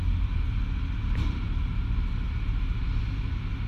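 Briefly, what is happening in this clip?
Suzuki GSF1250S Bandit's inline-four engine running as the motorcycle rolls slowly across a ferry's enclosed vehicle deck, with a steady deep rumble. A high whine comes and goes over it.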